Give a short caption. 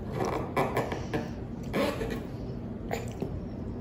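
A seven-month-old baby chewing and smacking on soft food: a handful of short, crunchy mouth and handling noises.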